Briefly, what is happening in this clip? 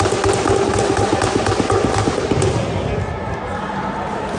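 Badminton hall sound: people's voices and squeaks of shoes on the court.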